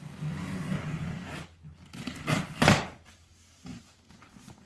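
Scissors slitting the packing tape along the top of a cardboard box for about a second and a half, then the cardboard flaps pulled open with two sharp scraping knocks about halfway through and a few lighter knocks after.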